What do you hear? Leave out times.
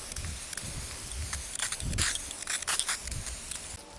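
Aerosol spray can of Dupli-Color vinyl and fabric paint hissing as matte black is sprayed onto fabric carpet.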